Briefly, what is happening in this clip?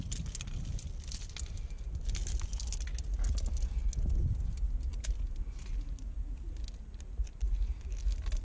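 Climbing hardware on the harness rack (aluminium carabiners, quickdraws and protection) clinking and jingling in scattered bursts as the climber moves, over a steady low rumble.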